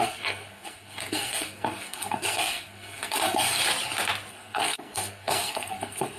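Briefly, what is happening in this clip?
Hand mixing and kneading a dough of maida flour and ground spice paste in a stainless steel plate: irregular knocks and scrapes of the fingers against the steel.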